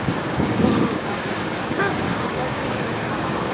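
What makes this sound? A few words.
outdoor ambience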